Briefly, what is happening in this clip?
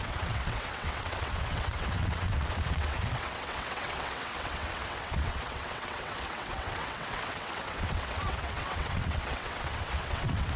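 Steady hiss of rain falling, broken by irregular low rumbles and thumps.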